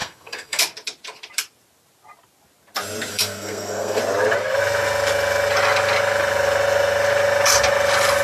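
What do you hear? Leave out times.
A few light clicks of the sharpening jig being handled.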